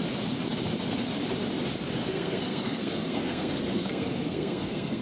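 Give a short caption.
Passenger trains passing close by on a multi-track electrified line: a steady, loud rumble of steel wheels on rail.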